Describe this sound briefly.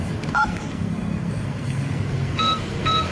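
Mobile phone keypad beeping as its buttons are pressed.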